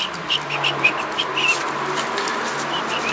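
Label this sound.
electrical tape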